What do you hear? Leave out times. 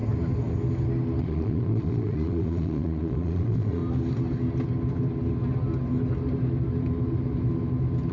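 Jet airliner engine and rolling noise heard from inside the cabin: a loud, steady rumble with a steady hum and a faint whine as the plane moves along the runway.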